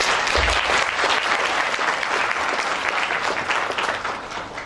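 A large audience applauding, dying away near the end.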